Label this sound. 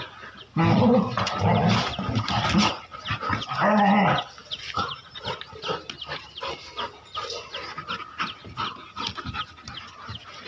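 dog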